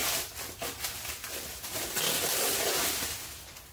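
Packaging being handled: a few short rustles and scrapes of cardboard and plastic as a small parts box is lifted out, the loudest right at the start and again about two to three seconds in.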